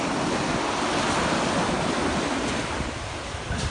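Surf breaking and washing up a sandy beach, a steady rush that swells and then eases.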